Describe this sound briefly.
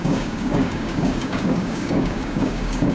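Italian ALn 668 diesel railcar on the move.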